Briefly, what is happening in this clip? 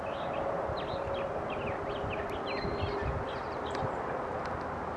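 Large jet aircraft passing at a distance, a steady engine drone that grows slightly louder, with many birds chirping over it.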